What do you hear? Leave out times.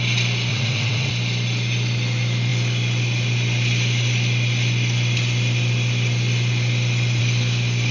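Vibratory bowl feeder running with a steady low hum while glass micro vials rattle and clatter in the bowl and along its feed track.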